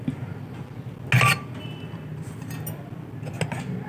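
Stainless steel kitchenware clinking while a decoction is strained through a tea strainer: one loud, sharp knock about one and a half seconds in, then a few light taps near the end.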